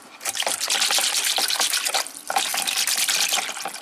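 Silicone whisk beating tomato paste into water in a plastic bowl: rapid sloshing, splashing strokes that break off briefly a little past two seconds in.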